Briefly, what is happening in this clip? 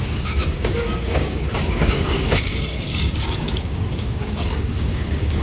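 Loaded CSX covered hopper cars of a grain train rolling past at close range: a steady rumble of steel wheels on rail, with scattered clacks and knocks as the wheels cross rail joints.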